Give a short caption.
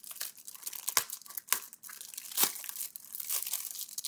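Plastic packaging bag crinkling and crackling as it is handled and slid off a monitor sun hood.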